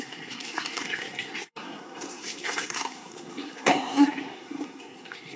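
Water splashing and dripping over freshly curdled paneer curds held in a cotton cloth as they are rinsed to wash out the lemon juice, with louder splashes about three and a half seconds in.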